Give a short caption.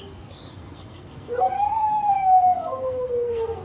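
Bouvier des Flandres puppy howling: four long howls, each sliding down in pitch.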